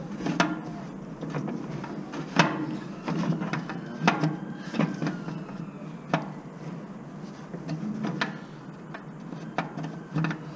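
Irregular metallic clinks and knocks of hand tools against rusty steel parts as bolts are worked loose by hand, some clinks ringing briefly.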